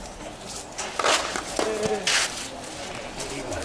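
Tennis ball struck by rackets: two sharp hits about half a second apart, as a point gets under way.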